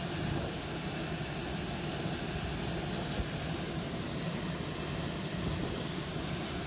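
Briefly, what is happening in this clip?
Rolls-Royce turbofan jet engine running steadily during a ground run after a borescope inspection: a loud, even rushing noise with a low hum underneath, unchanging throughout.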